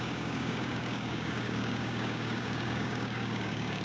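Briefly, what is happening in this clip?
Sonalika DI-50 RX tractor's diesel engine running steadily, with a strong low hum that holds level throughout.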